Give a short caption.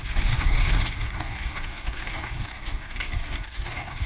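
Mountain bike ridden fast down a gravel singletrack: wind buffeting the microphone as a steady low rumble, tyres crunching on the gravel, and frequent knocks and rattles from the bike over bumps.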